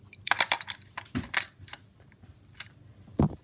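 Light clicks and rattles of small die-cast toy cars being set into a plastic starting gate on an orange toy race track, in a few quick clusters, then a single duller knock about three and a half seconds in.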